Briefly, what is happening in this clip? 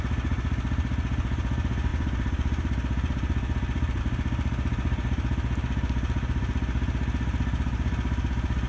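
Gasoline engine of a Woodland Mills HM126 portable bandsaw sawmill running steadily, with no change in speed.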